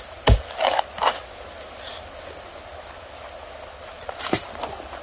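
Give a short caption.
Scattered snaps and crackles of rotten palm-trunk fibre being torn apart by hand and pried with a knife blade.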